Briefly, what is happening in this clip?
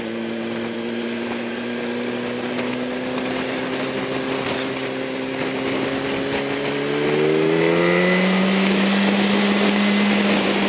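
Motorcycle engine running at road speed over steady wind and road noise.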